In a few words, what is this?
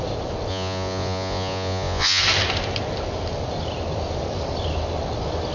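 air rifle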